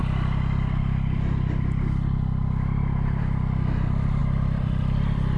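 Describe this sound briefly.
2023 Yamaha XSR900's 890 cc inline-three engine idling steadily.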